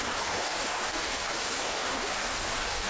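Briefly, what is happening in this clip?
The San Antonio River's water rushing over rocks: a steady, even rush of flowing water.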